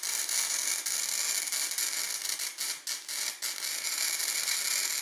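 Flux-core wire-feed welding arc from a Forney Easy Weld 140 FC-i, striking at the start and then crackling steadily as a bead is run along steel, faltering briefly a couple of times about halfway through.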